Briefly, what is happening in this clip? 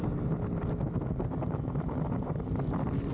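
Motorcycle engine running at road speed.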